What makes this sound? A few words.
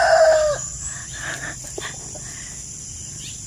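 rooster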